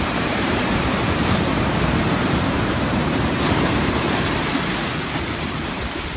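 Ocean surf washing in over the shallows, a steady rush of water that eases slightly near the end.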